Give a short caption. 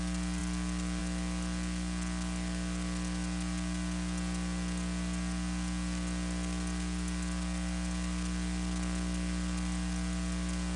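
Steady electrical mains hum with overtones and a constant hiss, which never changes in level or pitch: the noise floor of a silent archival film transfer.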